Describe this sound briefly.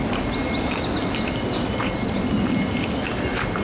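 Soft, quiet chewing of a tender soy-glazed chicken steak with the mouth closed, with small wet mouth clicks. Faint bird chirps in the background.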